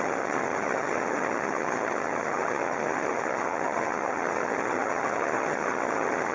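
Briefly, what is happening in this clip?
Maria Cristina Falls, a large twin-stream waterfall, pouring into its misty plunge pool: a steady rushing of falling water that holds the same level throughout.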